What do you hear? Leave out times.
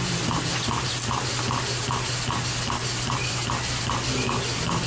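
Twin-cylinder steam engine running at a slow, steady speed.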